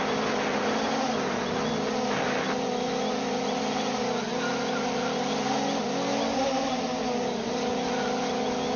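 3DR Solo quadcopter's motors and propellers humming steadily in flight, heard close from the camera on the drone. The pitch wavers briefly a little past the middle as the motors change speed.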